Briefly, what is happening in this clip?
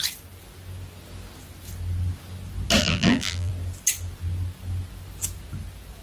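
Slime-filled latex balloons and scissors being handled: a few short, sharp squeaks and clicks.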